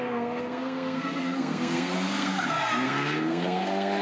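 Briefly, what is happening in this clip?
Drift cars, among them a Nissan 180SX, a Toyota Verossa and a Toyota Chaser, sliding through corners: engines revving hard, rising and falling again and again, with tires squealing and skidding.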